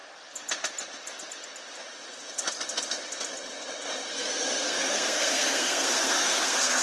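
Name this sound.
steam train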